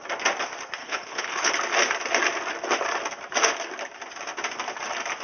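A plastic mailing envelope crinkling and rustling as it is handled and shaken, a dense run of crackles throughout.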